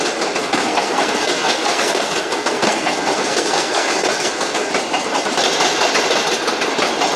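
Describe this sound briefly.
Passenger coaches of a long-distance train rolling past close by, wheels clacking steadily over the rail joints.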